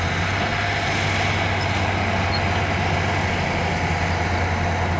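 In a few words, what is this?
diesel engine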